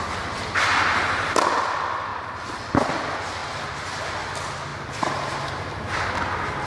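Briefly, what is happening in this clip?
Tennis balls struck with a racket and bouncing on an indoor clay court.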